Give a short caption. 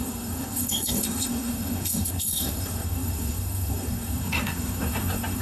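A few sharp metallic clinks and knocks of hand tools against the utility vehicle's steel frame.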